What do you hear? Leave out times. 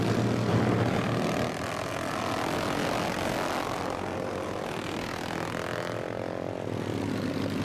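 Several racing lawn mowers' small engines running hard together.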